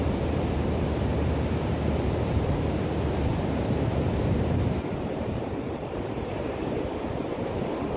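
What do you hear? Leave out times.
Steady wash of surf with wind rumbling on the microphone.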